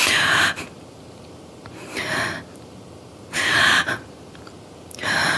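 A person breathing heavily: four audible breaths, roughly one every second and a half.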